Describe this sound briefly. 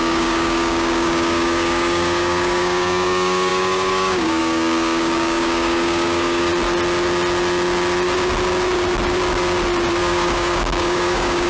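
Small-displacement supersport race motorcycle engine held at high revs under hard acceleration. Its pitch creeps upward.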